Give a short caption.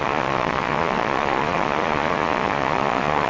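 Tokyo Metro 10000 series subway train running underground, heard from inside a car.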